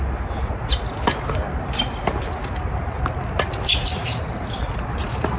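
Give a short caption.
Tennis rally on a hard court: sharp pops of racket strings striking the ball.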